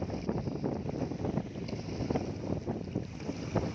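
Small sea waves lapping and splashing over a shallow, weed-covered rocky shore, in a continuous irregular wash, with wind buffeting the microphone.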